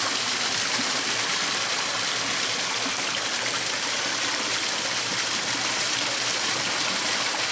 Berkeley - Strawberry creek
Strawberry creek just above the University of California in Berkeley campus
California, United States of America, 25 March, 04:14